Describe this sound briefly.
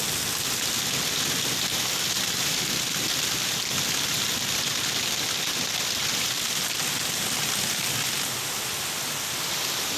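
Heavy rain pouring down in a steady hiss.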